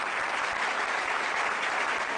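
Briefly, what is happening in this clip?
Spectators clapping loudly and steadily, greeting a men (head) strike awarded as the deciding point.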